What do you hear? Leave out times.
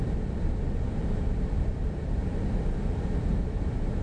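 Steady low rumble of a car driving at speed, heard inside the cabin: tyre, road and engine noise.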